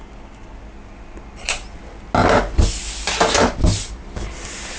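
Scissors snip once through a folded strip of swimsuit fabric, a single sharp click about one and a half seconds in. Fabric rustling and two soft knocks on the table follow as the cut pieces are handled.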